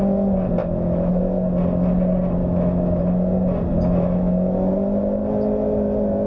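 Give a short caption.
Opel Corsa track car's engine heard from inside the cabin, driven hard around a circuit: the revs climb and fall again and again under acceleration, braking and gear changes.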